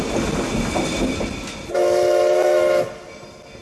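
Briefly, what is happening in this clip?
Steam locomotive's chime whistle, a chord of several notes, blown in a series of blasts.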